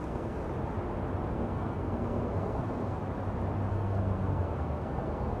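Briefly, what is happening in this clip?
A distant engine running.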